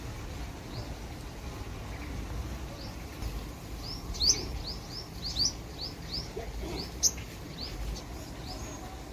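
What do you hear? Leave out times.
Purple sunbird calling: short, sharp, high chirps scattered through.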